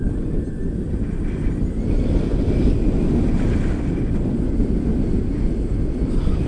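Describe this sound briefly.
Wind rushing over the microphone of a selfie-stick camera on a tandem paraglider in flight.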